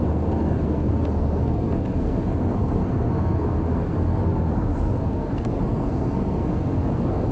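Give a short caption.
Car interior noise while driving at highway speed: a steady, low rumble of tyres on the road and the engine.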